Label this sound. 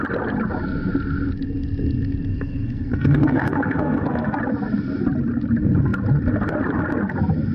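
bubbles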